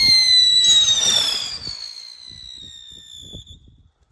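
Weco Sputnik ground spinner firework burning on pavement with a shrill whistle that slowly falls in pitch over a hissing burn. A second falling whistle starts about a second in, and both die away shortly before the end.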